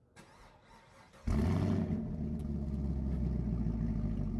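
Cold start of a 2016 Chevrolet Camaro SS V8 with its exhaust in normal mode: the starter cranks briefly, then the engine fires with a loud flare about one and a half seconds in and settles to a steady fast idle from the quad exhaust, easing down a little near the end.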